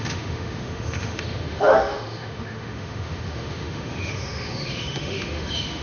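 Small birds calling with thin, high, falling whistles over a steady low background noise. About one and a half seconds in comes a single short harsh call, the loudest sound.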